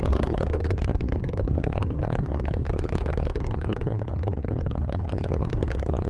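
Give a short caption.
ULA Vulcan rocket in powered ascent, its BE-4 methane engines and solid rocket boosters firing: a loud, steady low rumble with continual crackling.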